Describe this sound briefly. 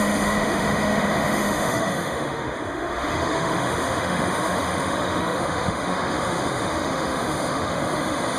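Truck-mounted crane's engine running steadily.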